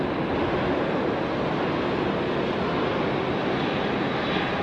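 Jet airliner engines running, a steady loud rushing noise with a faint whine.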